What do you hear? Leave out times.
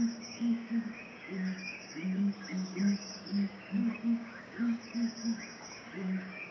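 Nature ambience.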